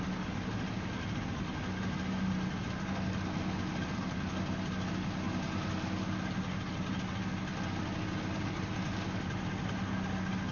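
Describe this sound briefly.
A boat's engine running steadily with a constant humming note, under an even hiss.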